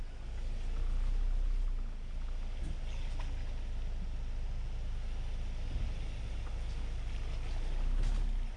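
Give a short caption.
2020 Ford Ranger 4x4 driving over a rough trail: a steady low rumble that swells and dips, with wind buffeting the microphone and a few scattered knocks.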